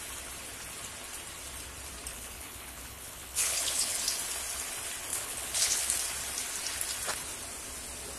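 Cabbage balls sizzling as they deep-fry in hot refined oil, a steady crackling hiss. It swells suddenly about three seconds in as another ball is slipped into the oil, and again a couple of seconds later.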